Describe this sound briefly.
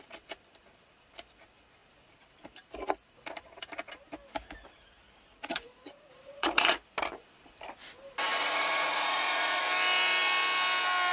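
Clicks, knocks and metal clinks of hands working at a router table while a router bit is changed.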